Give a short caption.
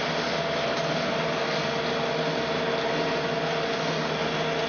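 MTH O gauge model diesel locomotives running with a freight train: a steady, continuous rumble of the locos' sampled diesel engine sound, mixed with the hum of their motors and wheels rolling on the three-rail track.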